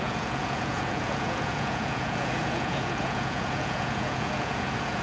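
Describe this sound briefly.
Engine idling steadily: a constant low hum under an even hiss.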